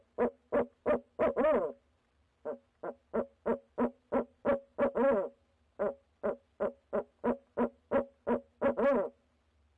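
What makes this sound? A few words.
barred owl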